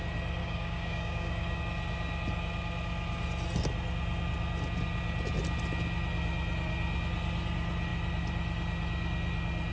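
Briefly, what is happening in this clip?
Tow truck engine idling steadily, with a few short metal clanks and knocks from the tow gear being handled.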